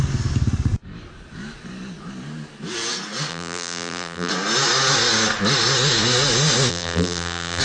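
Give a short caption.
Dirt bike engines running.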